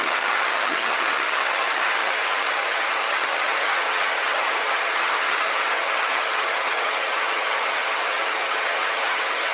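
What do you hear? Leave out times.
Water rushing down a three-tiered rocky waterfall: a loud, steady roar of white water that stays even throughout.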